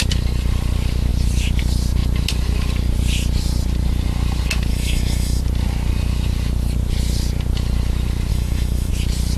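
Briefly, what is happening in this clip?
Sewer inspection camera pushrod being reeled back out of the line, giving scattered light clicks and four sharper ticks over a steady low hum.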